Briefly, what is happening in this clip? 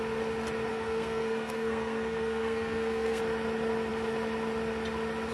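A workshop machine's electric motor running at a steady speed with a constant, even hum, with faint ticks and brief scraping now and then.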